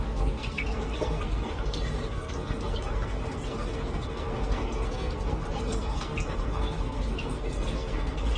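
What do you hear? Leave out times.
Reef aquarium water circulating: a steady trickle with many small drips and splashes over a constant low rumble.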